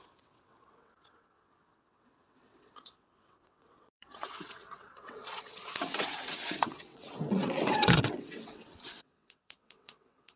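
Rustling and crunching of dry leaves and bamboo undergrowth as someone walks through it, starting about three and a half seconds in and cutting off abruptly about eight and a half seconds in, followed by a few faint clicks.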